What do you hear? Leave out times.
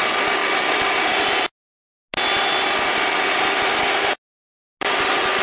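CNC gantry router's spindle running with a 1/4-inch upspiral bit as it cuts along a slot at a slow feed, a steady loud whine with several held tones over a rushing noise.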